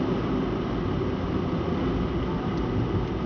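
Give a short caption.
Steady engine and road noise heard from inside a moving car on a highway.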